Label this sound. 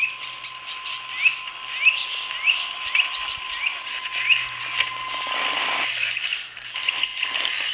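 bird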